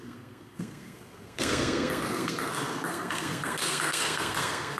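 Table tennis rally: the ball's quick sharp ticks as it is struck by the rackets and bounces on the table, coming every few tenths of a second from about one and a half seconds in, after a single tap earlier. There is a steady hall background under it.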